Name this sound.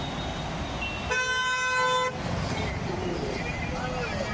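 vehicle horn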